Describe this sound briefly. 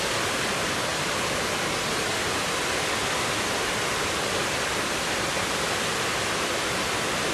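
Waterfall and shallow river rapids rushing steadily, an even wash of falling and churning water.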